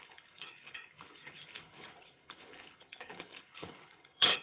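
Metal tongs scraping and clinking against a steel kadai as crab pieces are turned in thick gravy, in many small scattered clicks, with one loud sharp clank near the end.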